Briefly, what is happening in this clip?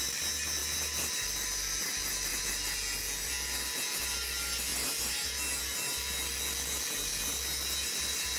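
Angle grinder fitted with a thick grinding disc grinding down welds on a steel frame, a loud, steady grinding.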